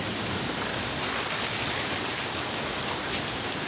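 Steady rain falling, an even hiss with no breaks.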